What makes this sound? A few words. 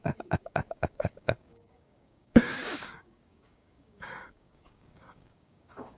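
laughter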